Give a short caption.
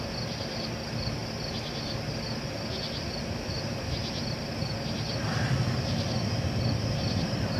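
Night insects chirping in a steady, even rhythm of short high pulses.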